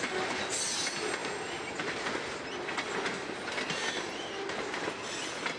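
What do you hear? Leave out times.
Freight train boxcars rolling past on jointed rail with a steady clatter of wheels over rail joints and brief high wheel squeals.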